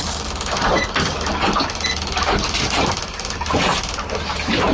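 Irregular knocks and clatter of a landing net and a struggling fish being lifted into a fiberglass boat and set on the deck, over a steady low rumble.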